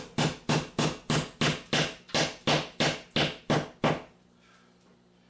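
Claw hammer driving nails into a drywall ceiling panel overhead: a steady run of about thirteen sharp blows, roughly three a second. The blows stop about three and a half seconds in, leaving only a faint low hum.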